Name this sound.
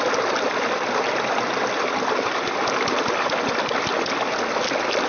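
stream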